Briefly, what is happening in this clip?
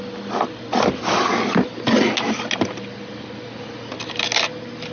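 Desk drawers and the small objects in their plastic organizer trays being handled: irregular clicks, rattles and knocks, some in quick clusters, over a faint steady hum.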